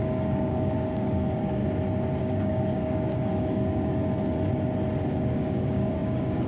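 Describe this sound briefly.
Combine harvester running under load while harvesting soybeans, heard from inside its cab.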